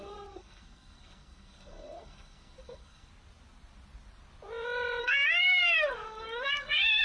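Cat giving two faint short mews, then a loud drawn-out yowl of about three seconds starting about four and a half seconds in, its pitch rising and falling twice.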